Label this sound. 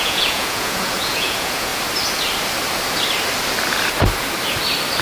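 wood chopping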